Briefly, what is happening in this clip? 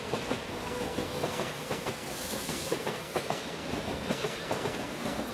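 JR 207 series 900 electric train pulling out of the station, its VVVF inverter traction motors whining in several tones that rise slowly in pitch as it gathers speed. Its wheels clatter over the rail joints as the cars pass.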